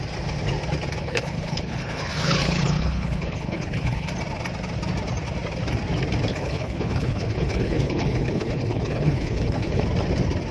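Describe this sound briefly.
Car engine running and road noise heard from inside the cabin while driving over a rough gravel road, with scattered small rattles and knocks.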